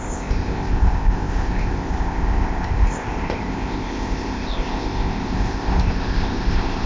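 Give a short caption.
Engine of a yellow rail maintenance railcar approaching along the track, a steady low rumble that grows gradually louder. A few faint bird chirps.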